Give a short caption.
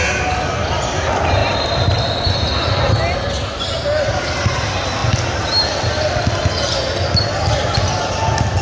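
Basketball game in a gym: a ball bouncing on the hardwood court as it is dribbled, with spectators and players talking in the background, echoing in the large hall.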